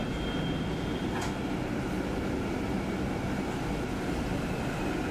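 1960 PCC tram running along the track, heard from aboard: a steady rumble with one sharp click about one and a half seconds in.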